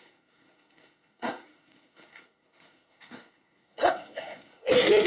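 Young Australian magpie giving a few short calls, the last two, about a second apart near the end, much the loudest.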